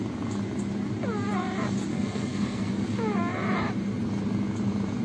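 Kitten making a steady low rumbling growl while eating wet food from a bowl, broken twice by a short whiny call that bends up and down in pitch, about two seconds apart. The sound cuts off just before the end.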